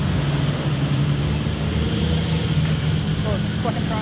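Road traffic at an intersection: a car engine's steady low drone that holds one pitch, over the noise of passing vehicles.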